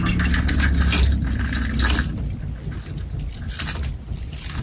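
A few faint, soft taps and rustles as crushed cookie crumbs are tipped from a plastic scoop onto a smoothie in a glass.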